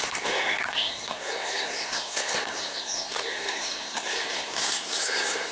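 Footsteps on a wooded slope, crunching and crackling through leaf litter and twigs on loose, rain-softened ground, with a few faint bird chirps.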